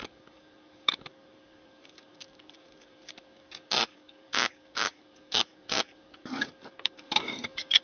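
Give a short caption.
Metal workshop handling sounds: sharp clinks and knocks at irregular intervals as steel pieces and hand tools are picked up and set down.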